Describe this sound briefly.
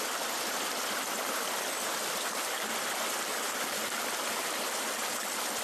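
Shallow rocky forest stream flowing over stones.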